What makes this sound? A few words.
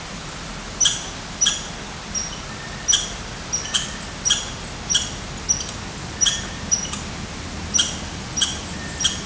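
animal call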